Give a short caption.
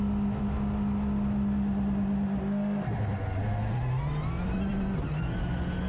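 Ford Escort Cosworth rally car heard from inside the cockpit at full throttle on gravel. The engine revs climb and drop at each gear change over a constant rumble of gravel under the tyres.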